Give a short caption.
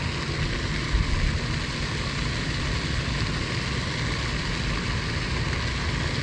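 Steady splashing hiss of a pond fountain's spray falling back onto the water, over a low, uneven rumble.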